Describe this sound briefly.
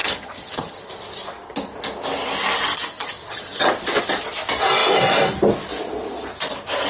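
A heavy cast-iron Record No. 25 engineer's vice being handled and shifted on a milling machine's steel table. Scattered light metal clicks and knocks.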